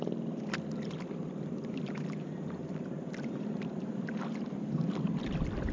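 Water sloshing and splashing around a paddleboard as it is paddled, with short splashes from the paddle blade. Wind buffets the microphone near the end.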